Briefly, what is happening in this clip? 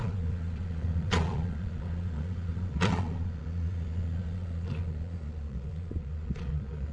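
Diesel engine of heavy earthmoving machinery running steadily with a low rumble.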